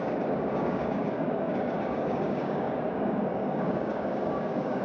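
Steady running noise of an electric commuter train, heard from inside the carriage as it runs in along a station platform.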